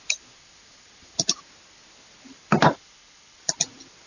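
A handful of short sharp clicks over quiet room tone. Most come in quick pairs, with the loudest pair about three seconds in.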